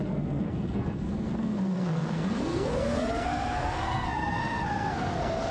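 GEPRC Mark 5 FPV quadcopter's motors whining. The pitch stays low with the throttle backed off, then climbs steeply about two seconds in and holds high as the throttle is pushed back up.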